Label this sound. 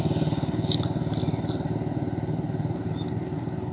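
engine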